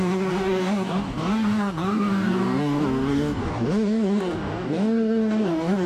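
Two-stroke motocross bike engine at full race pace, its pitch repeatedly climbing and dropping as the throttle is opened and shut through the corners and bumps, with dips about one and a half, three and a half and five and a half seconds in.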